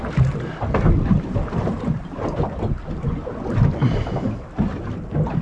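Choppy water slapping irregularly against a small fishing boat's hull, with wind buffeting the microphone.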